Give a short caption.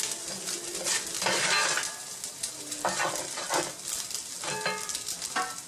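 Fried rice sizzling in a cast-iron skillet while it is stirred and turned with a spatula.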